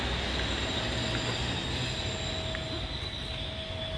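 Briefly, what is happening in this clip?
Steady background rumble and hiss with a faint, steady high tone, unbroken throughout.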